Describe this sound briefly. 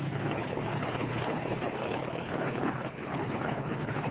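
A car being driven, heard from inside the cabin: steady engine hum and road noise.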